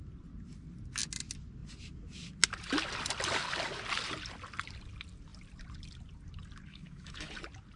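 Water trickling and splashing against a small boat over a steady low rumble, with a few light knocks; the splashing is busiest from about two and a half seconds in, for a couple of seconds.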